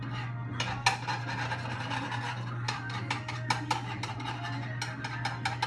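A utensil scraping and clicking against a frying pan and a plastic butter tub as butter is scooped out and put into the pan, a quick run of sharp clicks and scrapes over a steady low hum.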